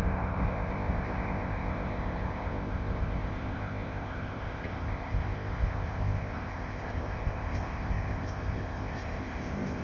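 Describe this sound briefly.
Two DB Class 218 diesel-hydraulic locomotives coupled together and running light past.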